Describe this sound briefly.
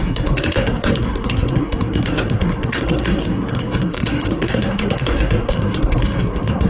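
Typing on a physical keyboard attached to a tablet: a continuous quick run of key clicks, with a few louder taps.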